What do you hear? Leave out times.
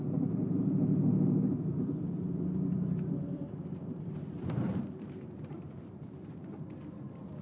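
Bus engine running with road noise, heard from inside the passenger cabin.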